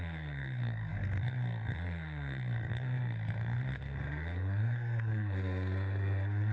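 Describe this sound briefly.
Superkart's two-stroke engine revved in repeated throttle blips.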